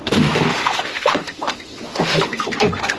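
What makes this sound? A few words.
fish splashing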